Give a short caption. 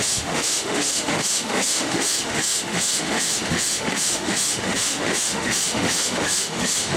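Narrow-gauge train running along the line, heard from an open coach window: a fast, even, rhythmic clatter over the steady drone of the hauling TU2 diesel locomotive.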